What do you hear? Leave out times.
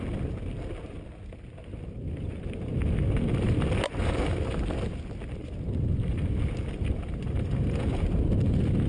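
Wind buffeting a helmet-mounted camera's microphone while a mountain bike rolls fast down a dirt singletrack, its tyres rumbling over the ground.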